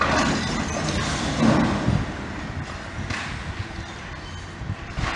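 High-reach demolition excavator breaking up a concrete building: crunching concrete and falling debris in several bursts, the loudest about one and a half seconds in, with shorter ones about three and five seconds in, over the machine's steady running.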